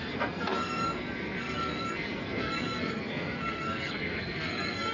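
A reversing alarm beeping about once a second over the steady roar of traffic on the Burlington Skyway bridge overhead, with many birds chattering from the nesting colony.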